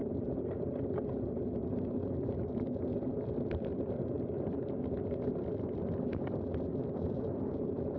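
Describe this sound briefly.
Steady rumble of wind and road noise from a road bicycle riding on rough country asphalt, with scattered small rattles from bumps in the road.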